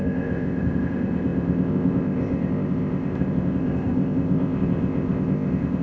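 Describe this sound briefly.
Airliner's jet engines at takeoff thrust, heard inside the cabin as a loud, steady roar with a constant low hum under it, while the plane rolls down the runway.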